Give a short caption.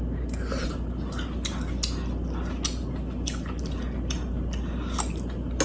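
Close-up eating sounds: a person chewing spoonfuls of chicken noodle soup, with many small clicks of a metal spoon against a stainless steel pot.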